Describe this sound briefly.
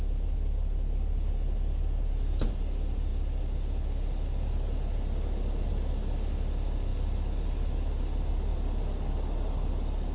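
Heavy Kenworth rotator wrecker's diesel engine running steadily, a low rumble. Two light clicks sound over it.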